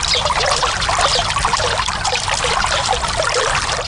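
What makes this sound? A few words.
trickling water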